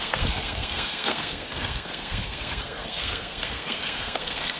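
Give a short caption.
Mountain bike ridden uphill on an overgrown dirt singletrack: steady tyre and riding noise with frequent small knocks and rattles from the bike, and plants brushing against it. Irregular low wind rumble on the camera mic.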